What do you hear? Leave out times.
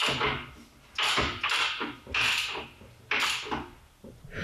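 Scattered metal clunks, thuds and scrapes as a KE10 Corolla body shell is rolled over on a home-built rotisserie.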